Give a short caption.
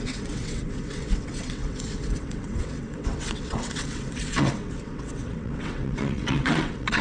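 Scattered small clicks, taps and knocks of a plastic charger housing and a glue bottle being handled and set down on a desk.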